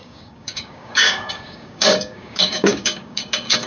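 Sharp metal clicks and clinks from the steel top link and its pin being fitted to a tractor's three-point hitch, about eight separate ticks, most of them in the second half.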